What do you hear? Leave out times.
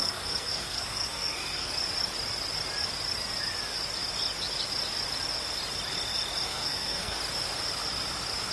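Insects trilling in a steady, high, pulsing chorus.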